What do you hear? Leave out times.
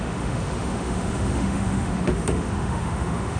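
Steady low rumble of motor-vehicle noise.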